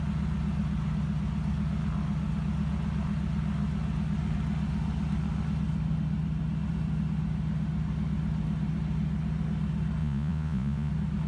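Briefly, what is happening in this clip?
De Havilland Beaver floatplane's engine and propeller running loud and steady, heard from inside the cockpit as the plane moves across the water.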